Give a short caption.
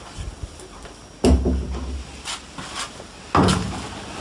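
Clicks and knocks from the door of a Miele Professional PT 7186 XL tumble dryer being handled and opened.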